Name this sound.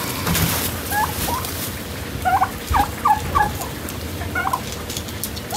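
turkey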